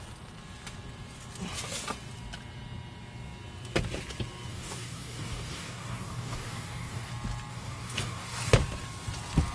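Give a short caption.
Attic heating unit running with a steady low hum and faint steady tones, under rustling and sharp knocks from someone moving over plywood decking and flexible duct.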